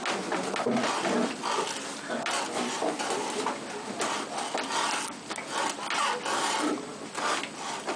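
Hand carving tool scraping and cutting into the wood of a wooden clog, in a series of short, irregular scraping strokes.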